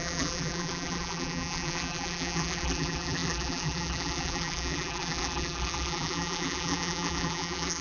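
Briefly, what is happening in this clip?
Combine harvester running steadily and loudly.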